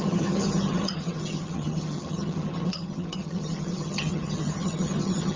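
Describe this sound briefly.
A metal spoon stirring and scraping through lontong rice cakes and chicken curry in a ceramic bowl, clinking against the bowl a handful of times, over a steady low hum.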